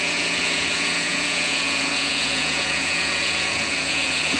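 8500 lb winch on a wrecker boom reeling in its cable under load as it hoists the front of an ATV: a steady motor and gear whine.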